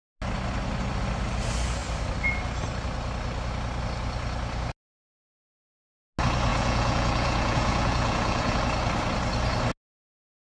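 Fire engine's diesel engine idling steadily, heard in two stretches with about a second and a half of silence between them.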